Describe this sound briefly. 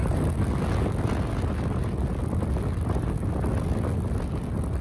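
Road and wind noise of a car driving at speed, heard from inside the cabin: a loud, steady rush with a heavy low rumble.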